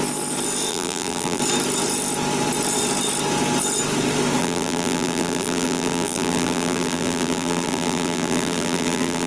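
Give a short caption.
Ferm bench grinder switched on.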